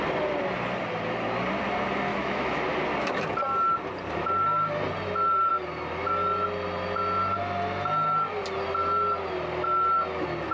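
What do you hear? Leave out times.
Case 580 backhoe loader's diesel engine running, its speed rising and falling slightly.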